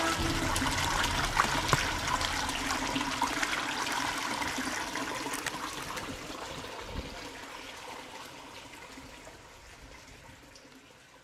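Water running from a bamboo spout into a stone basin and spilling over its lip onto rocks: a steady splash and trickle that fades gradually away.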